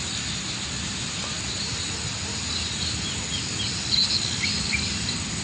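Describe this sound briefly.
Steady high-pitched insect chorus.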